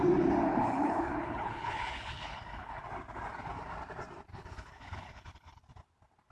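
A soft outdoor rushing noise that fades away over about five seconds, nearly silent near the end.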